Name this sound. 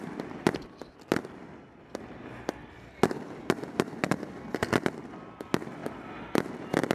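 engine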